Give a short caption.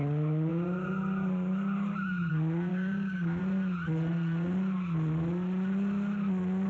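Nissan 350Z drift car's V6 held high in the revs through continuous donuts, its pitch wavering up and down with the throttle, over tires squealing and scrubbing on wet concrete.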